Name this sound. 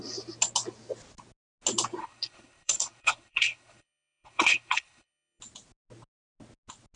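computer keyboard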